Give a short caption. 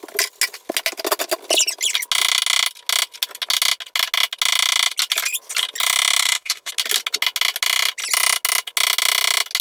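A small crowbar scraping, prying and knocking at wooden kitchen cabinets and shelving during demolition. It comes as a rapid, choppy stream of short ticking clatters broken by brief gaps of silence.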